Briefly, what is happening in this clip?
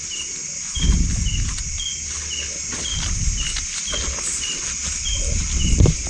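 Gloved hands rustling in dry leaf litter and handling a freshly picked wild mushroom.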